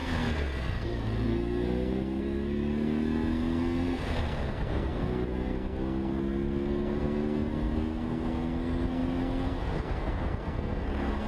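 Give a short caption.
BMW R45's air-cooled flat-twin engine pulling away and accelerating through the gears.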